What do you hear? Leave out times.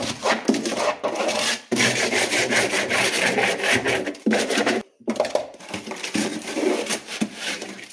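Built-up frost and ice being scraped by hand off the inside walls of a chest freezer with a plastic scraper, in quick repeated scraping strokes.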